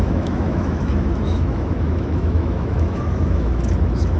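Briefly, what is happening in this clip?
Steady low rumble of road traffic in the open air, with wind buffeting the phone's microphone.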